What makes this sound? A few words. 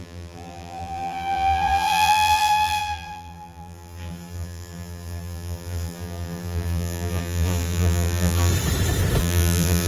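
steam train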